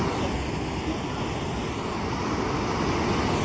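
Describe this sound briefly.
River rapids.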